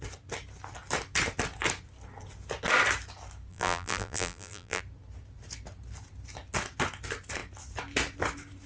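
A deck of oracle cards being shuffled by hand: a run of irregular soft snaps and clicks, with two sharper snaps about two and a half and three and a half seconds in.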